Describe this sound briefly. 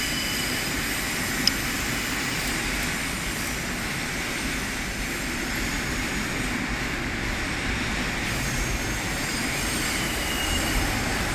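JR DD51 diesel-hydraulic locomotive hauling passenger coaches slowly through a station, its engine rumble growing steadily louder as it approaches, over a background of road traffic.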